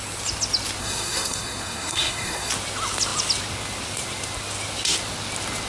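Small wood campfire crackling quietly with a few sharp ticks, and one louder sharp snap about four and a half seconds in, over faint bird chirps.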